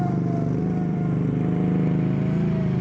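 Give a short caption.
Wacker Neuson RD12 ride-on road roller's Honda V-twin petrol engine running steadily under load, its pitch sagging briefly a few times.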